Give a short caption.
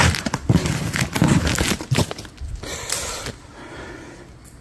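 A large cardboard shipping box being opened by hand.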